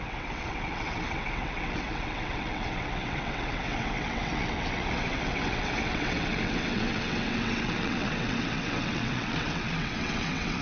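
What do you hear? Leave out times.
Railway locomotives passing at close range along station tracks.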